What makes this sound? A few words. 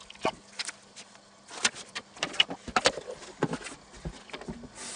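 food mixing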